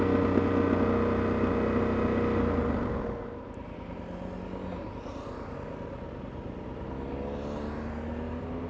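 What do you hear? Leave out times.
Motorcycle engine running at a steady cruising speed, with wind rushing past the helmet microphone.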